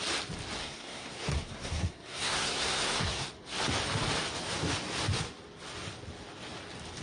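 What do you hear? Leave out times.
Rustling and crinkling of the plastic bag and foam sheet wrapped around a telescope tube as it is handled.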